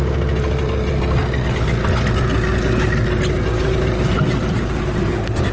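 Small outboard motor on an inflatable boat running steadily, its pitch easing slightly lower over a few seconds.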